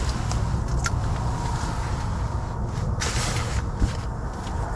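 A steady low rumble with a few brief rustling noises, one just after the start and a longer one a little past halfway, as fishing line and gear are handled at the ice hole.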